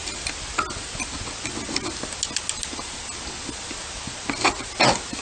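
Light, scattered clicks and small taps of a hand caliper being handled, its depth rod slid down into a seal bore in a plastic housing, with a quick run of three sharp ticks around the middle.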